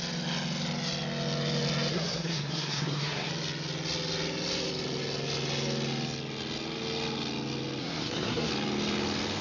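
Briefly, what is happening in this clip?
Single-engine propeller crop-duster running as it moves along the ground, its engine note rising and falling a few times.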